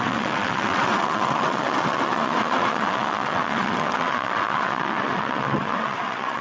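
Distant pair of Class 66 diesel-electric locomotives with their two-stroke EMD V12 engines, hauling a freight train towards the listener: a steady rush and rumble that swells about a second in and then eases slightly. Gusts of wind on the microphone.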